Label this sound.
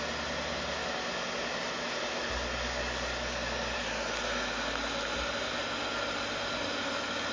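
hair dryer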